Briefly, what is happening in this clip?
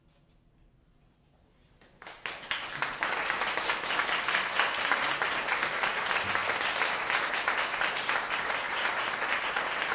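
A short hush.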